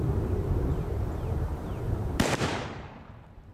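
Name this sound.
rifle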